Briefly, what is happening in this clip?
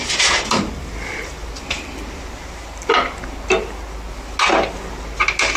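A screwdriver working small screws in and out of the metal frame of an Océ PlotWave 300 scanner, with irregular clicks, scrapes and rubbing as screws and small parts are handled.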